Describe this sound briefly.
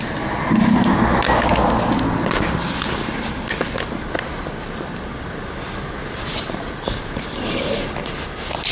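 Handling noise: scattered faint clicks and knocks as a camera is set down on carpet and a CZ 122 .22 pistol is picked up.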